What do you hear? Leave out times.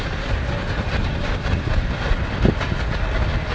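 ЭП2Д electric multiple unit running past close by, a loud rush of wheel and rail noise.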